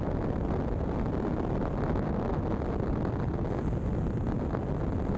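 Motorcycle under way: a steady rush of wind on the microphone over engine and road noise.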